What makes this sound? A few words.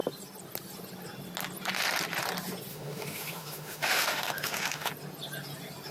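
clay chunks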